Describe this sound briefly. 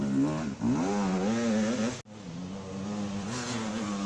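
Racing motorcycle engines revving up and down repeatedly as bikes lap a track.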